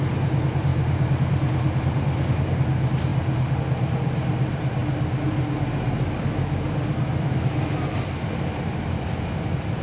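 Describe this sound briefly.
Cummins ISL9 diesel engine of a 2011 NABI 40-SFW transit bus, heard from on board, running steadily as the bus drives along.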